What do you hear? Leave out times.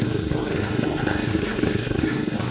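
Dirt bike engines running at low revs in the background, with voices over them.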